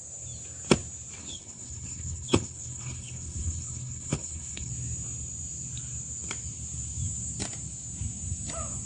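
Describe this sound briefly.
Hoe blade chopping into grassy soil to dig a planting hole: irregular sharp strikes, about eight in all.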